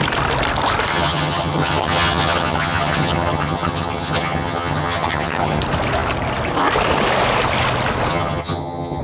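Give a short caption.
Water splashing and churning as a crowd of mallard ducks and Canada geese paddle and jostle at the surface, with irregular splashes over a steady low hum.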